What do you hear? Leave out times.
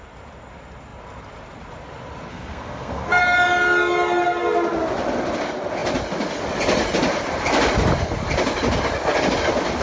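New Jersey Transit commuter train sounding its multi-note air horn.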